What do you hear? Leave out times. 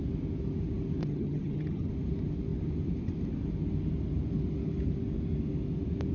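Steady cabin noise inside an Airbus A320neo airliner during its descent: a constant low rumble of engines and airflow with a steady hum over it.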